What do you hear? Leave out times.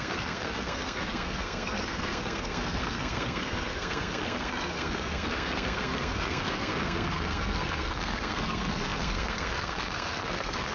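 Heavy rain falling steadily on a wet paved lane and surrounding walls, an even, unbroken hiss of countless drops.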